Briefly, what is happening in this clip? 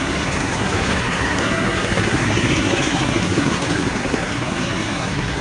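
A motor vehicle engine running steadily under outdoor background noise, with indistinct voices.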